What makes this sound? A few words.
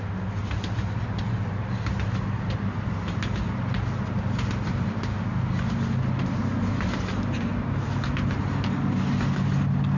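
footsteps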